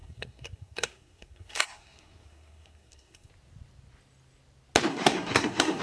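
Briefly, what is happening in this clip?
A few light metallic clicks as a magazine is loaded into an Ohio Ordnance BAR M1918A3.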